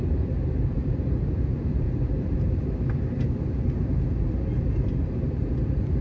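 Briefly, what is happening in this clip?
Steady low rumble of a passenger airliner's cabin in flight on descent, engine and airflow noise heard from inside the cabin.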